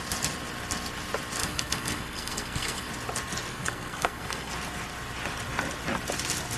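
Horse and cattle moving through sagebrush: scattered hoof knocks and brush rustling. Near the end, one short whistle that rises quickly and then holds steady.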